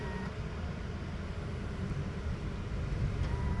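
Car engine and road noise heard from inside the cabin: a steady low rumble as the car pulls away through a toll gate onto the road.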